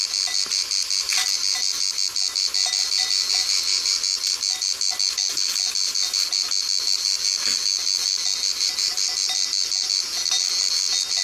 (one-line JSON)
{"title": "sorgue, in the fields, crickets and bells", "date": "2011-08-26 16:09:00", "description": "In the fields nearby Sorgue on an early summer afternoon. The sound of crickets chnaging with a winf movemnt and the bells of two cows that stand nearby on a grass field.\nInternational topographic field recordings, ambiences and scapes", "latitude": "44.03", "longitude": "4.93", "altitude": "26", "timezone": "Europe/Paris"}